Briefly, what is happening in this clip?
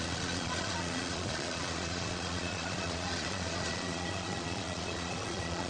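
A parked jet airliner running: a steady low drone with a constant high-pitched whine. Voices murmur underneath.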